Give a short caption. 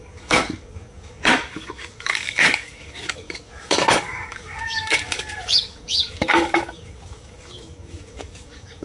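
Axe splitting firewood on a tree stump.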